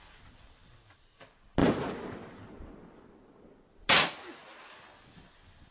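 Firework rockets from a Saturn pack of five: a sharp bang about two seconds in, then a second short blast a couple of seconds later, with faint crackling between.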